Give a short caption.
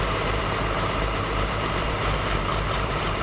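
Big tractor diesel engines running steadily at idle, led by a County 1184 TW four-wheel-drive tractor.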